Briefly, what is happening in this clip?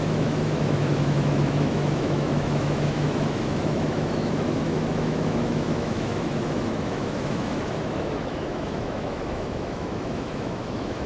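Waves and surf rushing in rough inlet water, with wind buffeting the microphone.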